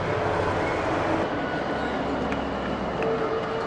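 Steady road and engine noise of a car driving on a highway, heard from inside the car: an even rumble and hiss with no break.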